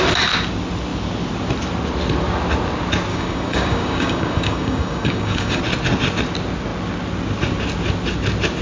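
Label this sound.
needle file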